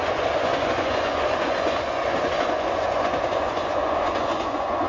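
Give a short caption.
Passenger train running past, its wheels clattering over rail joints in a run of knocks.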